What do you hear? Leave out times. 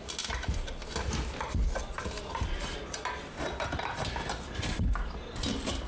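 Screwdriver clicking and scraping against the rear end-cover screws of a Hayward Super Pump motor's metal housing, with light metallic clinks throughout.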